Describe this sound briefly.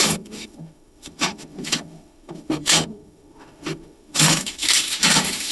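Plastic clicks and knocks as a printer's paper roll unit is handled and worked loose.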